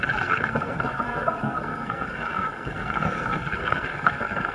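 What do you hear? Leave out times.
Scuba diver's regulator exhaust bubbles, heard underwater through a camera housing.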